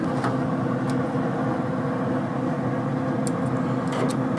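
Steady hum of a running pellet smoker's fan, with a few light clicks of metal tongs against the grill grate as wings are flipped.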